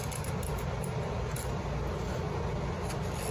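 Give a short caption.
An ESEE 4 knife shaving a scrap-pine spoon bowl: irregular short scraping cuts and small ticks as curls of wood come off, over a steady low background noise.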